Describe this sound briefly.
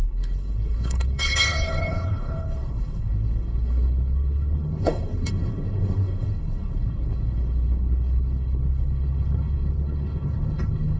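Cabin noise of a VW T5 Transporter's 84 PS 1.9 TDI four-cylinder turbodiesel pulling the van at low road speed, a steady low rumble of engine and tyres heard from inside the cab.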